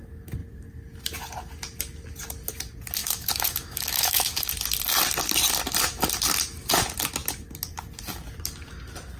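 Foil wrapper of a Topps 2022 Series 2 hobby pack of baseball cards crinkling and tearing as it is ripped open by hand. The crinkling is busiest in the middle, with one sharp crackle about six and a half seconds in.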